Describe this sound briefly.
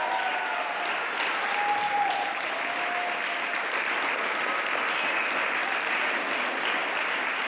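Audience applauding steadily.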